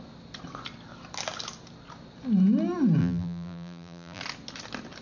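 Crispy fried pork belly (lechon kawali) being bitten and chewed: crunches about a second in and again near the end. Between them comes a loud, drawn-out hum of enjoyment that dips, rises and falls in pitch.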